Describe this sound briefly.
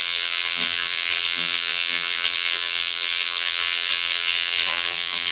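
Oxtail pieces sizzling steadily in hot oil in an aluminium pressure-cooker pot, with the occasional click of a metal spoon against the pot as they are stirred.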